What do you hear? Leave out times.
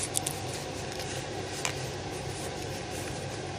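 Trading card booster packs being opened and the cards handled: short tearing and crinkling sounds and scattered clicks over a steady low hum.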